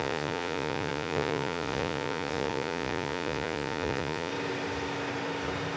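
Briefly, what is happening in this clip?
Steady hum of a powered-up Butler Elgamill CSN10 bed milling machine: several steady tones over an even mechanical drone. A couple of faint clicks come from keys being pressed on its Heidenhain TNC415 control panel.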